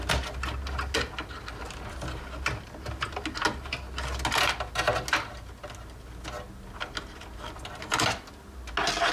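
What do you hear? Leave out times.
Plastic clicks and rattles of a power-supply cable connector being unclipped and pulled from a desktop computer's motherboard, with the wires scraping and rustling against the metal case.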